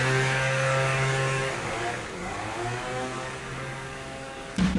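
Engine of landscaping power equipment running outside, its pitch rising and falling and growing quieter about halfway through. Two sharp knocks come near the end.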